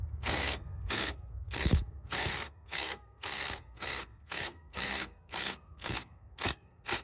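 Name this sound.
impact driver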